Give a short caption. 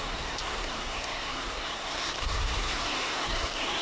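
Shallow stream running over rocks, with splashing as hands wash red chilies and spring onions in the current, and scattered small clicks and knocks.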